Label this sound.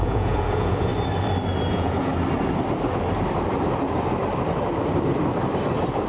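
train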